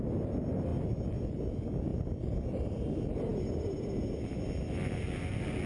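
Heavy wind buffeting on the microphone, a steady low rumble. Under it, the faint rotor and motor whine of a Gaui X5 electric RC helicopter in flight, stronger for a moment near the end.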